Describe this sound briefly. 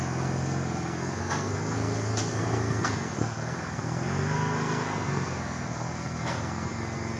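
The homemade ATV's 250cc engine running under changing throttle, its pitch rising and falling as it drives on a dirt track.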